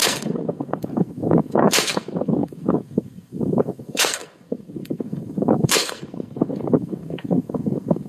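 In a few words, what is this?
rifle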